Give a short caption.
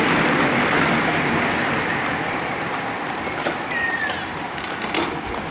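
A group of road bikes rolling past, their tyres hissing on the tarmac, the hiss fading as the pack thins out.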